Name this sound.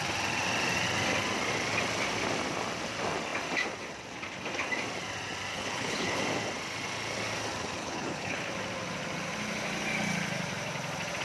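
motorcycle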